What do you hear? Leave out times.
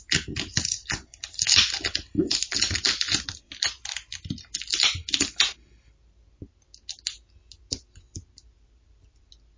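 Smartphone battery being pried up and peeled off its adhesive, with irregular crackling and tearing of the adhesive and plastic pull pouch and scattered sharp clicks.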